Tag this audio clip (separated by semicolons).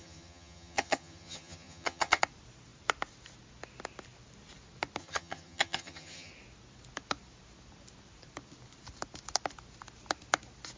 buttons; remote; roku; tv